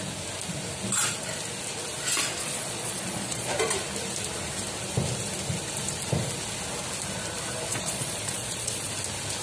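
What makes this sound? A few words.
frying food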